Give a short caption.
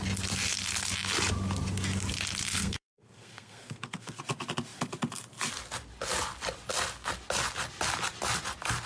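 Slime ASMR handling sounds in several short clips: slime pressed through a metal grid with a tool in repeated strokes, a squishy toy being squeezed, and hands kneading slime full of beads. All three give squishing and crackling sounds.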